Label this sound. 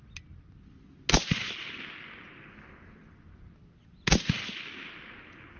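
rifle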